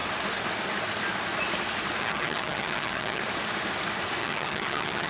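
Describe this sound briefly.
Small spring-fed waterfall spilling over rocks into a pool, a steady, even splashing rush.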